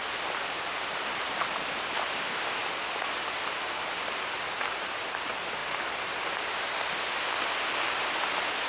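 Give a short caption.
Footsteps on a dry, leaf-covered dirt trail, with soft irregular crunches, over a steady hiss.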